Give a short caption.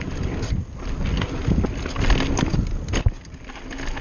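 Mountain bike riding fast down a dirt forest trail: steady tyre rumble on dirt, broken by frequent sharp knocks and rattles as the bike hits bumps.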